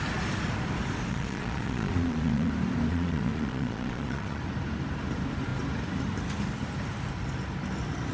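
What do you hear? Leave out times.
Steady rumble of road traffic, with vehicle engines passing that swell and fade.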